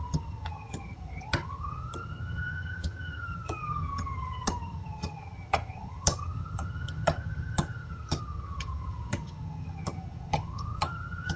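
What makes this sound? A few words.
slime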